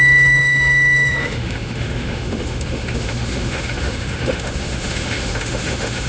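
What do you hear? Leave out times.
Cod nuggets frying in a Farberware electric deep fryer: a steady sizzling bubble of hot oil.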